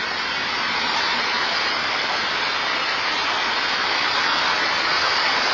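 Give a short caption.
Steady rushing hiss of road traffic passing beyond the forecourt, picked up by an outdoor security camera's microphone.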